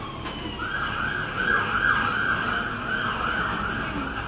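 An emergency vehicle siren going by: a falling tone, then from about a second in a fast yelp that rises and falls nearly three times a second. Under it is a steady low background hum.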